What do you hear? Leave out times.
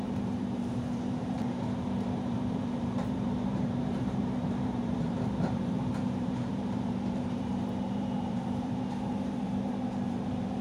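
Cabin running noise of a driverless Doha Metro train on elevated track: a steady low hum over rolling rumble.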